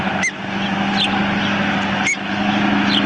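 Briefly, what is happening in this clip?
Outdoor ambience: a steady hiss with short, high bird chirps scattered throughout.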